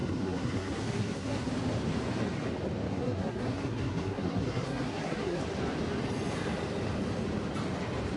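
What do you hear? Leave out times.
Train rolling past at close range, with a steady wheel-on-rail rumble.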